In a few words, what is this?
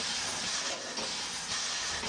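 steam locomotive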